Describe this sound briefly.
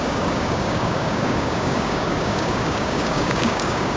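Mountain trout creek running high and fast over a rocky bed: a steady rush of water.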